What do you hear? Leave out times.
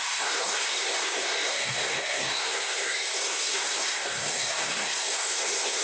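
Steady, even hiss of rushing air or noise.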